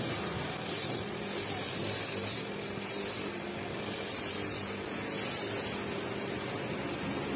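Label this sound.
rain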